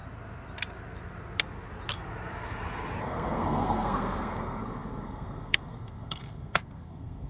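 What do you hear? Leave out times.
A road vehicle passing.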